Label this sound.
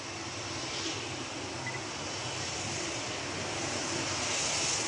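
freight train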